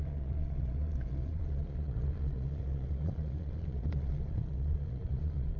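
Steady low rumble of a car's engine and tyres on a snow-covered road, heard from inside the cabin.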